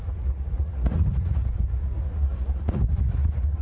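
Aerial fireworks shells bursting over a continuous low rumble of booms. Two sharp bangs stand out, about a second in and again near three seconds, each trailing off in an echo.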